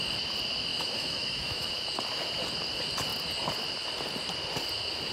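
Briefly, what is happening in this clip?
Insect chorus of crickets or cicadas: a steady high-pitched drone at two pitches, with a few faint ticks of footsteps.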